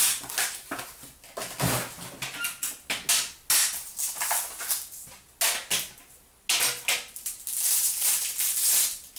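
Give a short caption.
Metal trading-card tin being handled and opened, with a series of sharp clicks and knocks from the tin and its lid.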